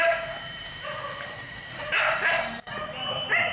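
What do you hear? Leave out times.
A pack of hunting dogs barking and yipping in many short, repeated bursts.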